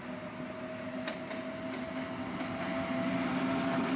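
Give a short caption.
Amtrak AEM-7 electric locomotive hauling Amfleet coaches, approaching and passing at speed and growing steadily louder.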